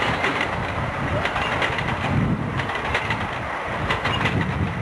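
A 7¼-inch gauge miniature passenger train rolling past, its wheels clicking over the rail joints in small clusters every second or so over a low rumble.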